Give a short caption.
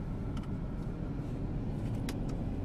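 Steady low rumble of a car running, heard from inside its cabin, with a few light clicks or rattles.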